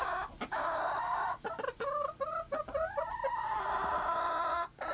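Brown laying hens clucking and squawking loudly with hardly a pause, drawn-out complaining calls that the owner answers as a hen being 'mouthy' and backtalking over treats.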